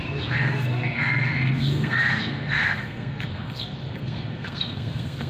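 A crow cawing, about five calls in the first three seconds, the loudest a little past two seconds in.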